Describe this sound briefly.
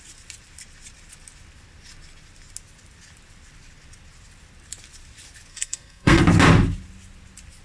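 Metal parts of a Mafac Racer centre-pull brake caliper clicking and scraping against each other as they are handled.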